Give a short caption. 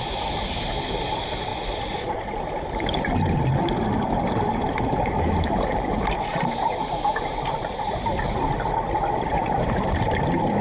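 Underwater sound on a scuba dive: a steady wash of water noise.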